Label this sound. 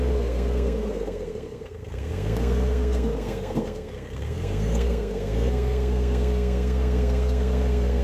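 tractor engine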